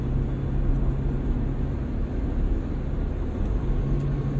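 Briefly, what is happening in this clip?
Car cabin noise while driving on a highway: steady engine hum and tyre rumble.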